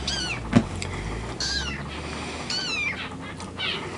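Kitten mewing: three short, high-pitched mews about a second apart, each rising and then falling in pitch. A single sharp click sounds between the first two mews.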